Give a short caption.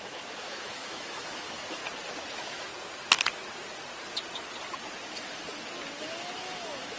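A shallow stream running over stones, with splashing now and then as hands and feet move through the water.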